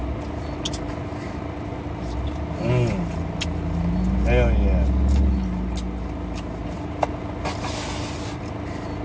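Steady hum heard inside a parked car, with a low rumble swelling about four and a half seconds in. Short vocal sounds come about two and a half and four and a half seconds in, and a sharp click comes near the end.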